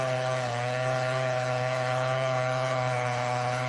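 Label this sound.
chainsaw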